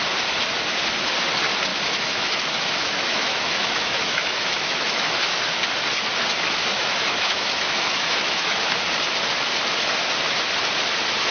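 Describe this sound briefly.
Hailstorm: hail and heavy rain pelting down together in a dense, steady hiss that does not let up.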